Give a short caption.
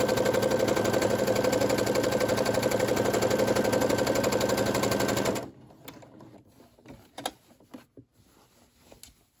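Computerized sewing machine stitching a seam through two layers of cotton fabric, its needle running in rapid, even strokes.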